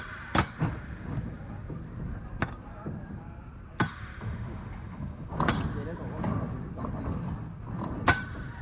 Sound effects > Objects / House appliances
Dây Chì Gõ Ống Thép Hình Chữ Nhật Dài 1 - Wire Hit Steel Pipe
Wire hit long metal pipe. Use iPhone 7 Plus smart phone 2025.12.30 16:59